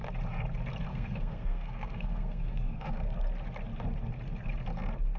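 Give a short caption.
Water splashing and sloshing right at a camera riding low on the surface of a moving boat, in irregular gushes, over a steady low rumble.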